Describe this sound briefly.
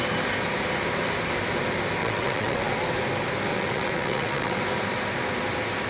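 Steady factory-hall machinery noise: an even hiss with a faint steady hum underneath.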